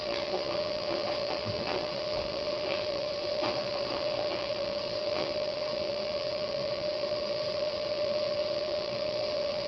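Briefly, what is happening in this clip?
Hotpoint front-loading washing machine in its wash cycle, the drum turning the wet laundry over, with a steady motor hum and light knocking of the load.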